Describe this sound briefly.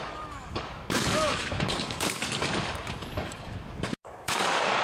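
Shotguns firing at clay targets on a trap line: several loud, sharp shots at irregular intervals, each with a short echoing tail.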